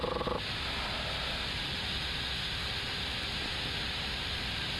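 Steady rushing airflow noise on the flight deck of an Airbus A321neo on final approach: an even, unbroken hiss.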